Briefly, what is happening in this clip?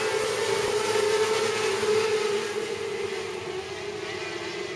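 A pack of Formula 500 speedway cars racing on a dirt track, their engines running hard and steadily.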